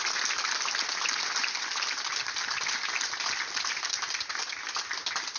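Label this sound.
applause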